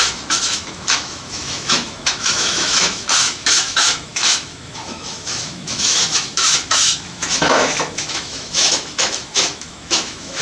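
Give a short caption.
Putty knife scraping and tapping as joint compound is worked and spread over the joints of fibre-cement ceiling board: a run of short, irregular scrapes and knocks.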